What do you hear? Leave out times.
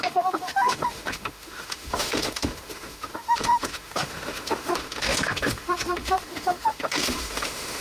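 A small flock of domestic chickens clucking softly in short, scattered calls, with many sharp clicks and taps throughout.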